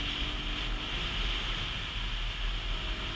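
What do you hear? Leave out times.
Dual-sport motorcycle engine running on the road and getting steadily louder as the bike speeds up, its pitch rising and dropping back several times as it shifts up through the gears.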